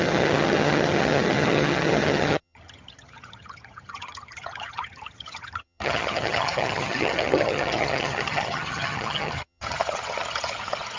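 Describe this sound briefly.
Field recordings of running water, a river and several forest streams, previewed one after another.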